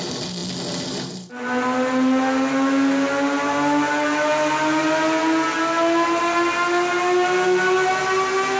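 Turismo Carretera Dodge race car's engine running on a roller dynamometer. After a cut about a second in, it accelerates under the rollers' load, its note rising slowly and steadily.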